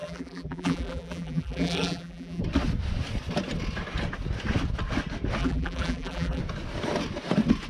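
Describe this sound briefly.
Wind rumbling on the microphone, with rustling and scraping as gloved hands work at a snowmobile's drive clutch and belt. The engine is not running.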